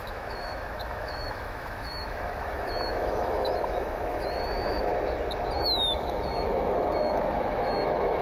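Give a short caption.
Jet engine noise of a departing Airbus A320 airliner, a rumble that grows steadily louder.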